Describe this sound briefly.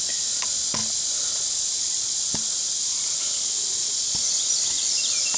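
Steady high drone of insects, with a few light clicks of a metal spoon against a bowl.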